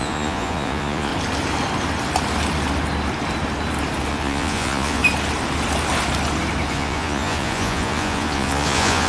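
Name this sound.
traffic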